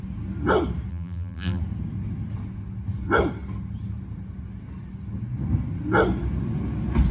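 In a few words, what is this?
dog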